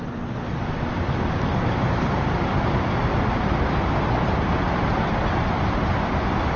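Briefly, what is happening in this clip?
A quieter low, steady hum.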